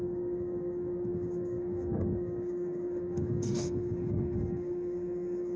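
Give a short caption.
A steady mechanical hum holding one constant pitch over a low rumble.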